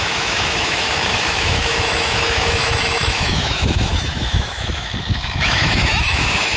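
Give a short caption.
DeWalt angle grinder with a cutting disc cutting steel at a conveyor roller's seized bearing end, which is hard to remove otherwise; a steady high whine.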